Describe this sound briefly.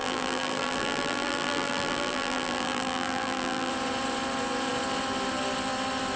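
WLtoys XK X1 quadcopter's motors and propellers, heard from its on-board camera: a steady, multi-tone whine over a low hum.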